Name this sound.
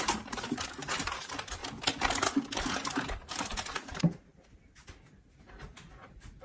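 plastic packaging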